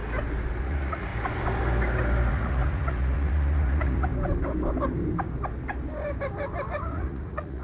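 Golden bantam Leghorn hens clucking in short, clipped notes, thickest in the second half. A low rumble runs under the first half.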